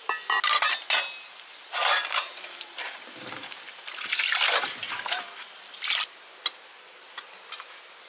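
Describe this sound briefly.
Water splashing and sloshing in a few short bursts, with light clinks of metal pots and utensils.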